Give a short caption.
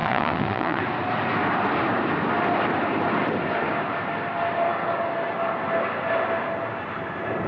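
Jet engine rumble of a four-engine Airbus A340 climbing away.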